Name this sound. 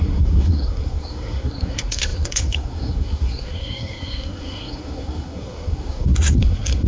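hand tools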